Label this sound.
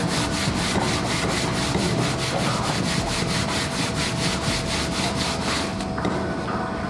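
paper rubbing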